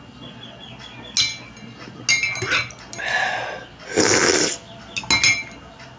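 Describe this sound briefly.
Metal spoon clinking against a ceramic mug several times while stirring a drink, with slurping sips from the spoon in between.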